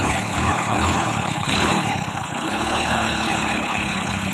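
Hero Honda Splendor Plus motorcycle's single-cylinder four-stroke engine running while under way, its pitch rising and falling, heard from on the moving bike over a steady rush of wind noise.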